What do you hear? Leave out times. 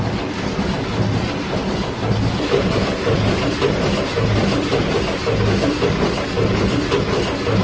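Multihead weigher and vertical form-fill-seal bagging machine running in production, a steady mechanical clatter with a regular beat, growing louder in steps.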